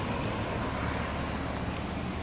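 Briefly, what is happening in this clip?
A motor vehicle going by on the road.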